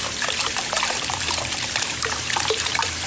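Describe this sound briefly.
Water from a weeping-wall fountain running down its stepped cement ledges. It makes a steady trickling and splashing, with many small drops falling from ledge to ledge.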